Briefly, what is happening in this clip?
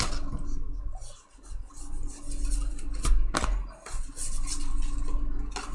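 Bowman baseball card packs being torn open.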